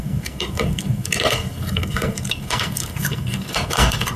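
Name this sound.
drone frame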